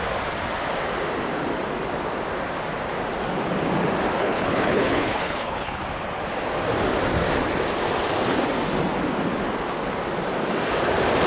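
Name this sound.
ocean waves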